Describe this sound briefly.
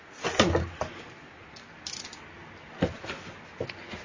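Light knocks, scrapes and rustles of a kraft cardstock box and a snap-off craft knife being handled and lifted off a cutting mat, in a scattering of short sounds.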